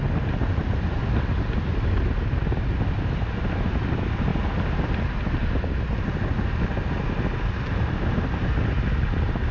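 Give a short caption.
Steady wind rush buffeting the microphone of a road bike descending at speed.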